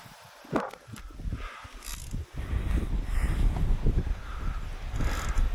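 Riding noise from a bicycle on an asphalt road: a sharp mechanical click about half a second in, then a low rumble building from about two and a half seconds in.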